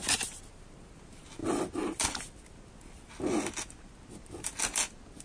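Ballpoint pen drawn along a plastic ruler on paper, ruling a box: several short, faint scratching strokes, with the ruler shifting on the page.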